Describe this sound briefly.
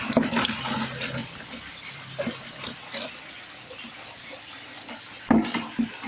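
Live fish thrashing in a mesh landing net and slapping into a metal basin, with water splashing and dripping in irregular bursts. Short low animal calls come in among the slaps.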